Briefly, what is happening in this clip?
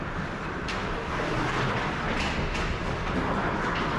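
Ice hockey play in an arena: skate blades scraping and carving the ice, with sharp clacks of sticks and puck.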